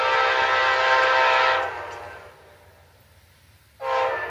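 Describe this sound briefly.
Amtrak locomotive air horn sounding a chord from an approaching train.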